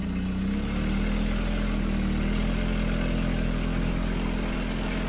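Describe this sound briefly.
Propane-fuelled Hyster forklift engine running steadily just after a cool-weather start.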